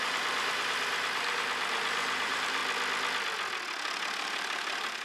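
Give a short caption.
Turbocharged six-cylinder diesel of an International Farmall 1456 tractor idling steadily.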